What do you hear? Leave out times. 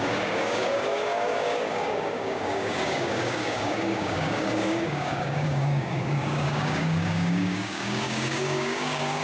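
A Limited Late Model dirt-track race car's V8 running hard on a qualifying lap, the engine note repeatedly rising down the straights and falling as the driver lifts into the turns.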